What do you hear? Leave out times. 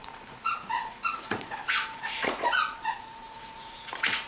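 Squeaky duck toys squeaked again and again in quick runs as Labradors chew on them, with short pauses between bouts.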